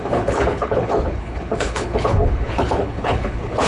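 Clear plastic wrapping crinkling and tearing as a utility knife cuts it off a new roller blind, in irregular crackles and rustles with a few sharper rips.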